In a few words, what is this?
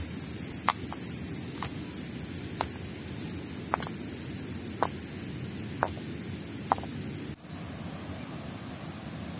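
stones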